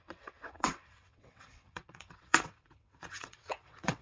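Cardboard wand box and its packaging being torn open and rustled by hand: a string of short rips and crinkles, with two louder, sharper rips about a second in and about halfway through.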